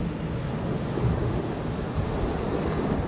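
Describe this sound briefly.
Small Mediterranean waves washing in over shallow sand and swirling against the rocks of a breakwater.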